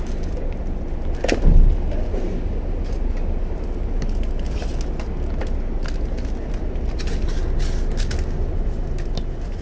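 Scattered light clicks and scratches of kittens' claws catching on fabric as they climb, over a steady low rumble, with one louder thump about one and a half seconds in.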